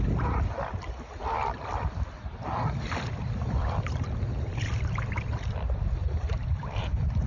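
Wind buffeting the microphone with a steady low rumble, while small waves lap and splash against a Hobie Outback kayak's hull in short bursts every second or so.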